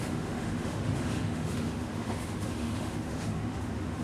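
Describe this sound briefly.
A steady low mechanical drone, like a running motor, with a few faint clicks and rustles of the sensor wire and rubber grommet being handled.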